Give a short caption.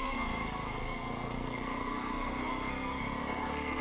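Suzuki DR-Z400 single-cylinder four-stroke dirt bike engine running steadily on a trail ride, its revs rising and falling slightly, heard from a helmet-mounted camera.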